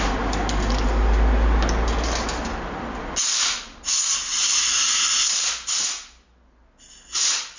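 A small air compressor runs with a steady hum and stops about three seconds in. An air blow gun then gives several short hissing blasts of compressed air, with a brief pause near the end, blowing out a motorcycle carburettor bank to clean it.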